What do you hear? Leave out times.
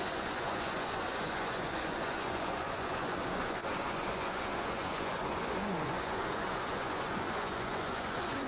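Steady rush of a waterfall's falling water.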